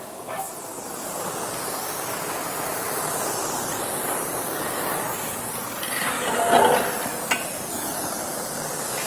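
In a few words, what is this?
welding torch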